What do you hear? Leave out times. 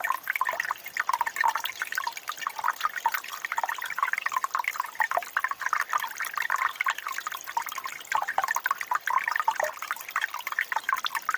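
Shallow stream of water trickling over and between stones: a steady, dense run of small plinks and gurgles with no pause.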